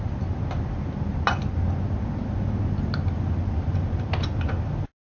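Light metallic clicks and taps of the float bowl being fitted to an S&S carburetor and its screws started by hand: a few scattered sharp clicks, the loudest about a second in, over a faint low hum. The sound cuts off abruptly near the end.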